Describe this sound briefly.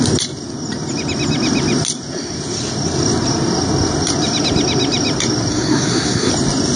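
Hoof nippers trimming a horse's front hoof.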